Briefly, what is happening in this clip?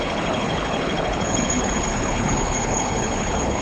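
Hong Kong double-decker electric tram running on its rails, a steady rumble heard from on board.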